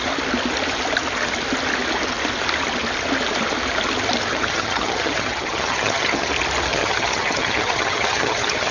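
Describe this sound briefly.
Shallow creek water running and splashing over rocks and a small ledge, a steady babble.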